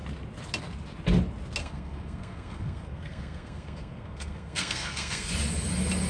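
A single loud metallic clunk about a second in, as the worn drive shaft universal joint is rocked by hand and its play knocks, with a few faint clicks after it. A vehicle engine runs steadily underneath and grows louder over the last two seconds.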